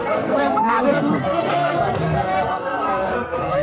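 A large crowd of spectators chattering, many voices talking at once.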